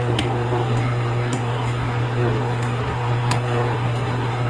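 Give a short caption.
Close-miked chewing and wet, squishy mouth sounds of someone eating soft stewed beef and vegetables, with scattered sharp clicks of a fork against the plate and teeth. A steady low hum lies underneath.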